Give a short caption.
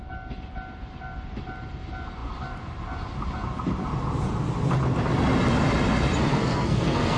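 A level-crossing warning bell rings with a steady repeating tone.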